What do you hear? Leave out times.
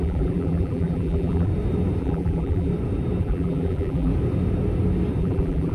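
Steady in-flight cabin noise of an Airbus A320: jet engines and rushing airflow heard from inside the cabin, an unchanging drone with a constant hum in it.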